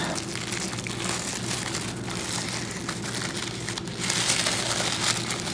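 Tissue and gift-wrapping paper rustling and crinkling as it is handled and unwrapped, faint, with a louder stretch about three and a half seconds in.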